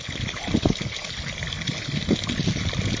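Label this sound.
water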